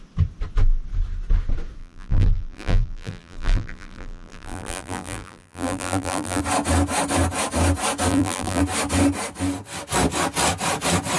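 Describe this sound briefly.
Two-stroke chainsaw running.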